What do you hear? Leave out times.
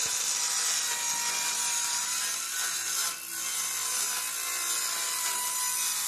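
Circular saw ripping through 3/8-inch plywood along a clamped straight-edge guide.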